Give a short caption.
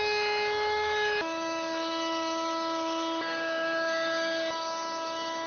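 Makita router running in a small plywood router table, a steady high whine as pieces are fed past the bit.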